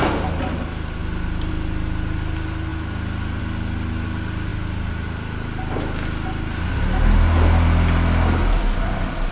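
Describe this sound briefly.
Ford Fiesta MK8 ST's 1.5-litre three-cylinder turbo engine running at low speed through its Scorpion GPF-back exhaust as the car is driven onto a rolling-road dyno.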